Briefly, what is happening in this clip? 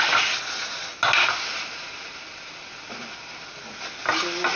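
Diced pork chop pieces sizzling in a stainless steel skillet while a utensil stirs them.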